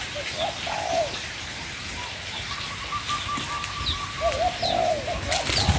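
Spotted doves cooing faintly: a short coo about half a second in and a run of coos near the end, with a brief trill and a few small high chirps from other birds in between.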